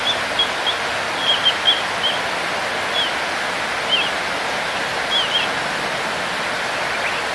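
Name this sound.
bird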